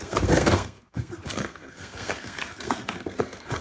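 Scissors blade slitting the plastic packing tape along a cardboard box's seam: a loud rasp for about the first second, then a run of quick crackling clicks as the tape is cut open.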